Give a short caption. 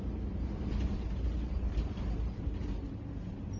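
Detroit Diesel engine of a Flxible Metro transit bus running without its exhaust tip, heard from the rear seats while the bus is underway: a steady loud drone.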